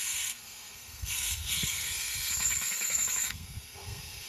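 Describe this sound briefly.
Compressed air hissing through a compressor-driven venturi vacuum tool on a car's cooling system, drawing a vacuum to test whether the system holds before it is refilled.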